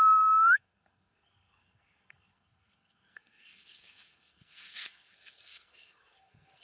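One loud, high whine, held steady for under a second and rising at its end. A few seconds later comes rustling, brushing footsteps running through grass.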